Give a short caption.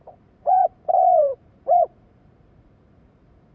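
Spotted dove cooing.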